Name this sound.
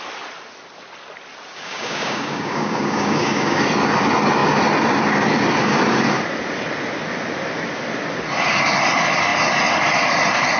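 propane torch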